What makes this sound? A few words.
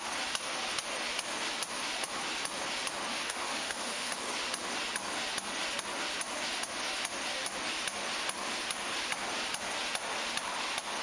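power hammer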